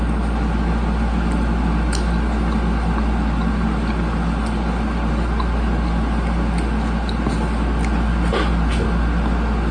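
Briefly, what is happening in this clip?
Steady low hum and hiss of room tone.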